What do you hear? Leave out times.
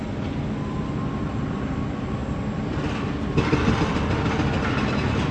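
Diesel engines of demolition excavators running steadily.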